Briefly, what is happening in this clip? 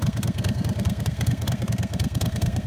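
2008 Big Dog Pitbull chopper's 117 cubic inch S&S V-twin engine idling steadily.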